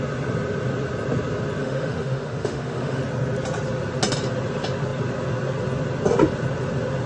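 Stainless-steel pot lid lifted off a large pot of boiling stew and set aside, giving a few light metal clinks, the sharpest about four seconds in, over a steady hum.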